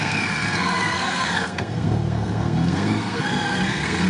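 Off-road 4x4 engines revving hard while stuck in a mud pit. The pitch rises and falls in two surges, with a short dip about one and a half seconds in.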